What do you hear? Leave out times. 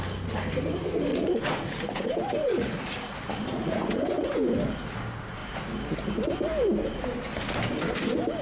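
Domestic fancy pigeons cooing in a loft.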